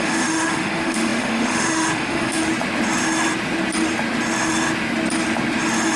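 Metal shaper cutting a cast iron straight edge casting. The ram strokes about once every 1.4 seconds, and each stroke brings a sharp click and a scraping hiss from the tool bit on the iron, over a steady hum from the machine's drive.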